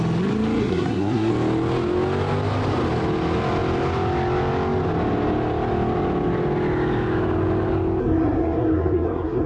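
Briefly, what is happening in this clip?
Loud car engine revving and accelerating.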